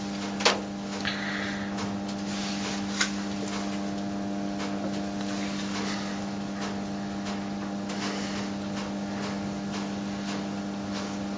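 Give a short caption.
Steady electrical mains hum from powered equipment on a meter test board running under load.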